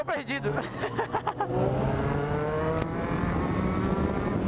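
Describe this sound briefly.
A sport motorcycle's inline-four engine heard from on board at road speed.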